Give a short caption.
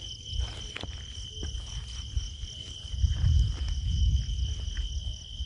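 Crickets and other insects chirring steadily in a high tone, with a pulsing trill above it, and scattered short clicks and rustles.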